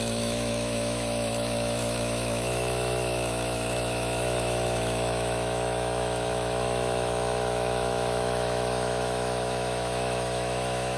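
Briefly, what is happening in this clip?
Small Honda four-stroke engine of a portable water pump running steadily under load as it pumps water.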